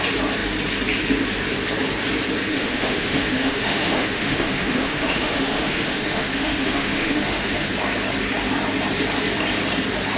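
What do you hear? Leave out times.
Water running steadily through an aquarium's filtration and splashing into the tank, with one of its two return pumps dead.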